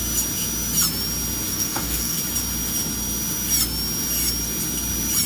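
High-speed dental air-turbine handpiece whining steadily at a high pitch while the bur cuts a cavity preparation; the pitch dips slightly a few times as the bur bears on the tooth.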